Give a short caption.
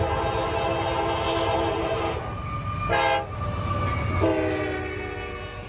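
Diesel freight locomotive's horn sounding a series of long and short blasts as the train approaches.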